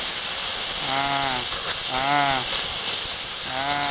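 Oxy-fuel cutting torch hissing steadily with its cutting-oxygen lever pressed, burning through a steel shaft and throwing sparks. Three short pitched calls, each rising then falling, sound over the hiss.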